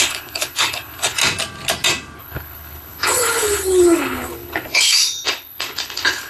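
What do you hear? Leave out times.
Steel press cups, washers and a control arm clinking and knocking against a shop press plate and workbench.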